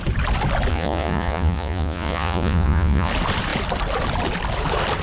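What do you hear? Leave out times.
Hooked striped bass thrashing and splashing at the water's surface alongside the boat as it is landed by hand, in uneven surges, over a steady wind rumble on the microphone.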